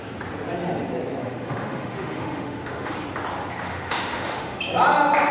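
Table tennis rally: the plastic ball clicking sharply off the bats and table several times at uneven intervals. A loud voice calls out near the end.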